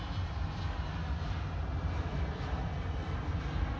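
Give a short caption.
Jet airliner's engines on the runway.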